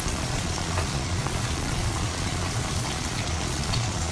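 Potato-and-onion gram-flour pakoras deep-frying in hot oil: a steady sizzle dotted with small crackles.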